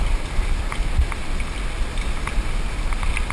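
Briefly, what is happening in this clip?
Specialized FSR Pro mountain bike ridden over a dirt singletrack, heard through a helmet-mounted GoPro HD: a steady low rumble of wind and motion on the camera, with irregular small clicks and rattles from the bike and tyres on the trail.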